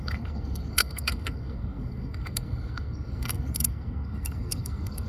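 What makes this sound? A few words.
spanner wrench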